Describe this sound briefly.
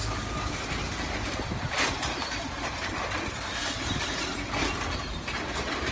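Diesel engines of Komatsu hydraulic excavators running as they work in concrete rubble, with scattered clanks and knocks of the bucket and broken concrete.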